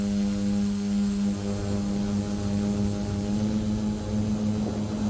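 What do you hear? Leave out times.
Quadcopter's four brushless motors (Multistar 2213-980) spinning 9x4.7 Gemfan props, a steady drone heard from the camera riding on the frame.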